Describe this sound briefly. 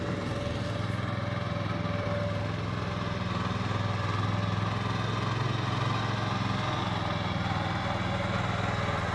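Small single-cylinder engine of a power weeder running steadily while it pulls a trolley loaded with bricks.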